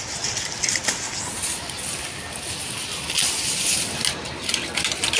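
Lemongrass stalks rustling as a clump is harvested by hand, with a few sharp, crisp snapping clicks from the stems.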